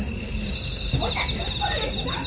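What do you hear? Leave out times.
Crickets chirping in a steady night chorus: a continuous high trill with a faster pulsing trill just beneath it. Faint distant voices sound in the background.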